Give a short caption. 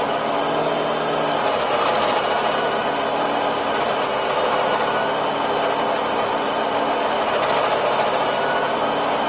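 Tractor engine running steadily under load while a Kobashi rotary tiller churns the soil behind it, a dense mechanical din over a constant engine hum.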